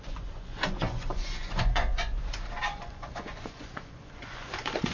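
The sheet-metal top cover of a Sony EV-S9000E video recorder being slid back and lifted off, with a run of metal scrapes and clicks about one to three seconds in.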